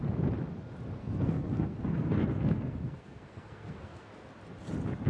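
Wind buffeting the microphone in gusts: a rough rumble that eases off for a couple of seconds past the middle and picks up again near the end.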